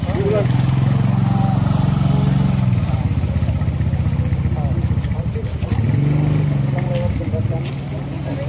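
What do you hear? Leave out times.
An engine running steadily.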